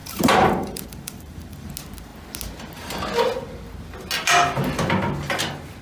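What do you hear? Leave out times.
Wood fire crackling faintly with small scattered pops inside a cast-iron wood stove.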